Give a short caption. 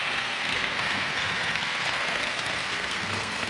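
Hornby Class 390 Pendolino OO gauge model train running along the track.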